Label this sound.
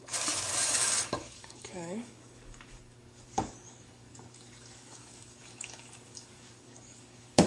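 faucet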